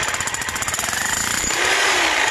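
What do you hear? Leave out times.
Parkside Performance PPBH 1600 A1 corded SDS-Max hammer drill in chisel mode, hammering a chisel bit into a concrete paving block and breaking it apart.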